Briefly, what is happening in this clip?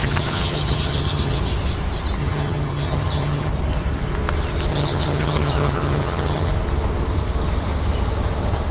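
Outdoor insect and bird sounds.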